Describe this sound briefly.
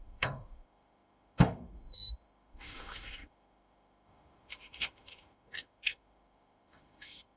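Close-miked scraping and rubbing as a spatula digs soft lipstick out of its tube, with tissue paper rustling, heard in short separate bursts with silences between.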